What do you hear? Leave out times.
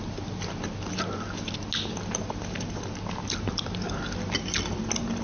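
Close-miked mukbang eating sounds.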